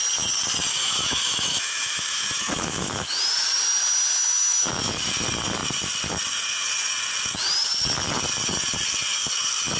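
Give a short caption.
Angle grinder with a thin cutting disc cutting the outline of a cleaver blank made from old leaf-spring steel.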